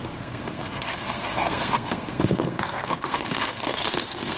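Plastic shrink-wrap being torn and crinkled off a box of trading cards: an irregular run of crackles and rustles that gets busier after about a second.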